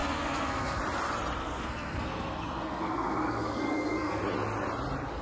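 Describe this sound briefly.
Steady wind and road noise on a phone microphone carried on a moving bicycle, with motor traffic on the street.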